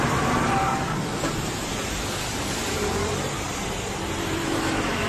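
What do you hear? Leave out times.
Road traffic passing on a rain-wet street.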